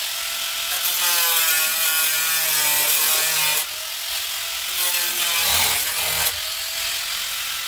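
Angle grinder grinding the steel sill of a car body shell. It runs in several passes that shift in level about every two to three seconds, and its pitch wavers as the disc bites into the metal.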